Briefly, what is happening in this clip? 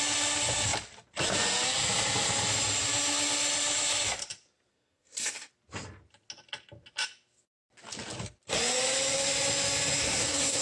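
Cordless drill-driver backing screws out of aluminium brackets.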